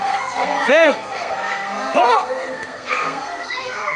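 Children playing in a group: running chatter and calling, with two loud shouts that rise and fall in pitch, about a second in and again just after two seconds.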